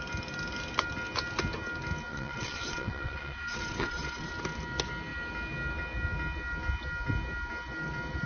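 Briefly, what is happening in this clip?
Railroad grade-crossing warning bell ringing continuously while the crossing signals flash and the gates are down, over a low rumble.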